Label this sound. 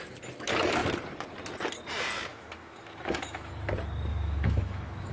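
door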